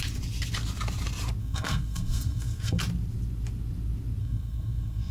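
A bar of soap being taken out of its cardboard box: crinkling and tearing of the packaging, a sharp snap about one and a half seconds in and a smaller one about a second later, then faint handling.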